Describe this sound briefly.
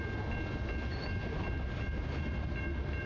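Covered hopper cars of a long freight train rolling past at a grade crossing: a steady low rumble with wheel clatter, and a few steady high ringing tones above it.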